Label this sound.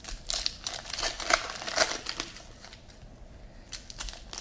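card pack wrapper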